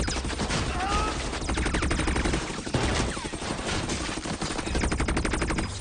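Rapid automatic gunfire from a futuristic assault rifle: a dense, unbroken stream of shots, mixed with impacts and flying debris. It dies away about six seconds in.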